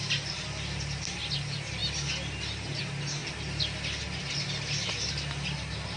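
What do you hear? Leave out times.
Birds chirping in many short high notes over a steady low hum.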